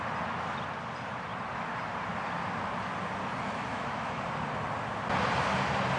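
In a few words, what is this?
traffic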